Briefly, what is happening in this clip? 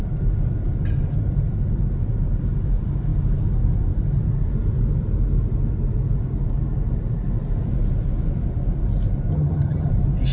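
Steady low road and tyre rumble inside the cabin of a Hyundai Kona Electric cruising on a country road, with no engine note, and a few faint clicks.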